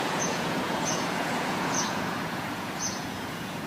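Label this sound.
bird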